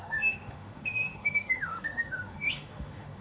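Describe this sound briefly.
Young green leafbird (cucak ijo) singing.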